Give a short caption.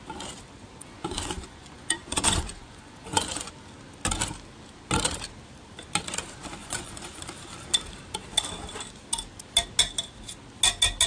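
Wire balloon whisk beating eggs and oil in a glass mixing bowl.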